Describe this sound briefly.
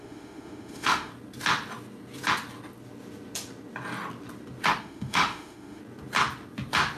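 Kitchen knife dicing an apple on a plastic cutting board.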